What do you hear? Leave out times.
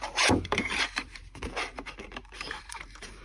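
Paper pages being handled and slid into a hole punch.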